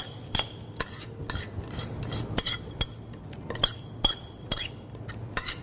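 A metal spoon clinking and scraping against a glass mixing bowl as a sticky granola mixture is scooped out into a casserole dish: a scattering of light irregular taps, a few of them ringing briefly.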